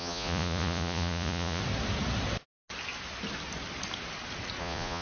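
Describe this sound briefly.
Heavy rain pouring down, an even hiss throughout.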